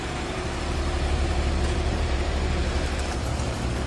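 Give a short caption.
Outdoor unit of a 2011 Bryant Evolution two-stage, 5-ton heat pump running in cooling mode.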